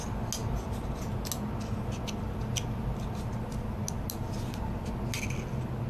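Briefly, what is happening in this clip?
Spyderco Para 3 folding knife worked open and shut by hand: a dozen or so sharp clicks at uneven intervals as the blade snaps open and closed and the compression lock engages.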